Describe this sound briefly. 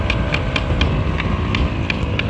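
Small 50cc engine on a motorised bicycle running steadily while riding.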